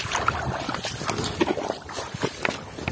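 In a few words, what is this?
footsteps in water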